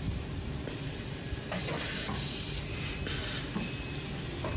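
Pneumatic coffee-bag valve applicator cycling: sharp clicks and knocks from the press, with a burst of compressed-air hiss about two seconds in lasting about a second, over a steady low machine hum. Paper-foil bag rustles as it is handled.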